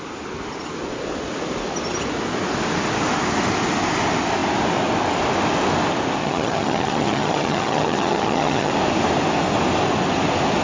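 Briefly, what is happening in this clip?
Fast mountain creek rushing over rocks in whitewater.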